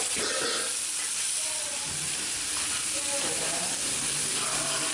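Eel and green banana stir-frying in a pot, a steady sizzle with the sound of stirring.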